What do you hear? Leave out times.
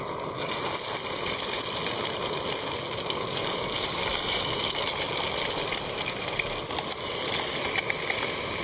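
Portable gas-canister camping stove burning with a steady, loud hiss.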